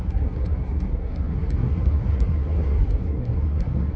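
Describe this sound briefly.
A car driving at highway speed, heard from inside the cabin: a steady, low road and wind rumble.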